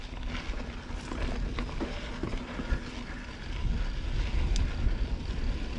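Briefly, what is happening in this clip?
A Santa Cruz Bronson mountain bike rolling down a dirt trail. Wind rumbles on the camera microphone, rising and falling, with tyre crunch over dirt and rock and frequent sharp clatters from the bike.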